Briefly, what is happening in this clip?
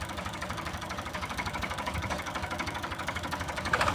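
Volvo BM 400 Buster tractor engine idling steadily with an even pulsing beat.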